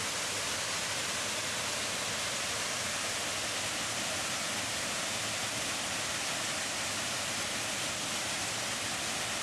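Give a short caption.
Main Banyu Wana Amertha waterfall, several strands of water pouring down a cliff into a plunge pool, making a steady, unbroken rush.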